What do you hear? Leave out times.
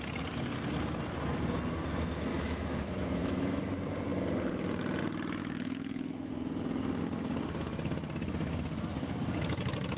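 A steady stream of motorcycles riding past one after another, their engines running continuously. Overlapping engine notes rise and fall in pitch as each bike passes.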